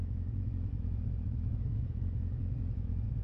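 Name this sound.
motorcycle engine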